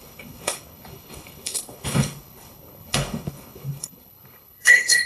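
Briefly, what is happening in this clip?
Crinkling of a plastic chocolate tray and small clicks and clinks as chocolate-coated almonds are taken out and set on china plates.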